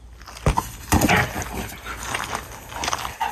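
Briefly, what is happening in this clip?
A Great Pyrenees puppy mouthing and nosing a small plastic toy soccer ball on grass.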